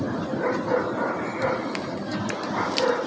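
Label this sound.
dog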